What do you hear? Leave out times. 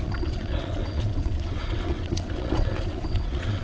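Steady rumble of a bicycle ride: wind on the microphone and tyres rolling on the road, with scattered small clicks and rattles.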